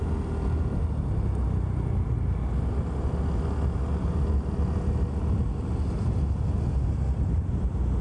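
Steady wind rumble on an action camera's microphone while riding a Yamaha Soul GT 125 scooter, with the scooter's engine running underneath.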